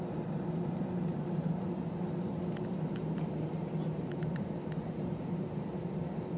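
Steady low drone inside a passenger jet's cabin on the ground, from its idling engines and air conditioning, with a few faint clicks.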